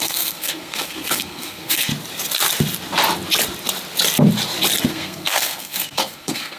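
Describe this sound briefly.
Bread dough being kneaded by hand in a metal bowl: irregular wet slaps and squishes as the dough is pressed and folded, with a few dull thuds as it is pushed down into the bowl.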